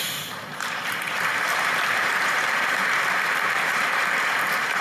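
A large audience applauding, swelling about a second in and then holding steady.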